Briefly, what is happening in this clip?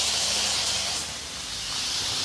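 N gauge model train of a Tokyu 5050 series running on its track.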